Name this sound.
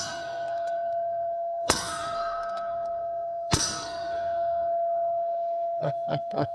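revolver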